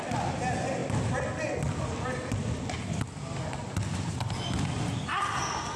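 Basketball bouncing on a hardwood gym floor in a pick-up game: sharp impacts at uneven intervals, with players' voices calling out. A short high squeak sounds near the end.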